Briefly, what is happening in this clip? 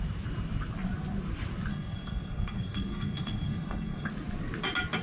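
Red fox eating from a bowl, crunching and chewing dry food in scattered sharp clicks.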